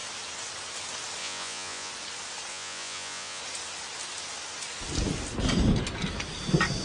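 Steady rain falling, with a low rumble of thunder building up from about five seconds in.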